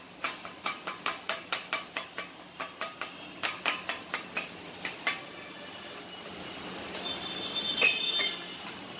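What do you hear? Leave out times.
Kothu parotta being chopped with two steel spatulas on a flat iron griddle.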